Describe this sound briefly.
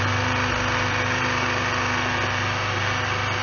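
Electric hand blender running steadily with its blade submerged, pureeing cooked lentil soup in a pot.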